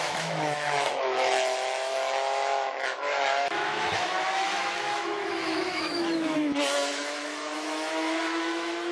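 Nissan 370Z hillclimb car's engine at full throttle as it climbs past. Its note rises and breaks sharply at gear changes, about three and a half and six and a half seconds in.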